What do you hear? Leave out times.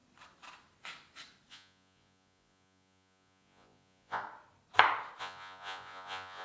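A kitchen knife cutting long green brinjal (eggplant) on a wooden chopping board.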